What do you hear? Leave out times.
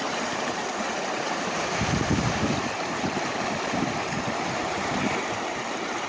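Steady rush of flowing river water, with gusts of wind buffeting the microphone in irregular low bursts.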